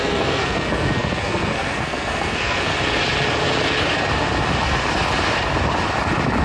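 Distant Boeing 737-800's CFM56 jet engines at takeoff thrust during the takeoff roll: a steady rumble with a hiss that swells about two and a half to three and a half seconds in, mixed with wind buffeting on the microphone.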